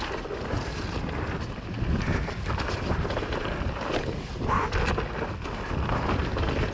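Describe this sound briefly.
Wind buffeting an action camera's microphone while an electric mountain bike is ridden over a wet, muddy trail, with a steady rumble and frequent knocks and rattles from the bike.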